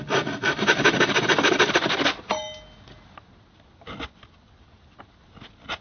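A hand tool rasping against wood for about two and a half seconds, then a short metallic ring as the tool comes free or is set down, followed by a few light clicks and taps on the bench.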